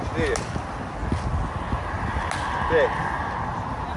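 Two sharp hand claps about two seconds apart, one for each rep of explosive clap push-ups done against a tree trunk.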